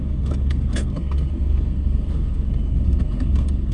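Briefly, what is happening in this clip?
Car engine idling, a steady low hum heard from inside the cabin, with a few scattered light clicks and rustles.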